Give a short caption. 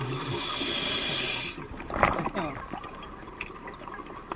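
Scuba diver breathing through a regulator underwater.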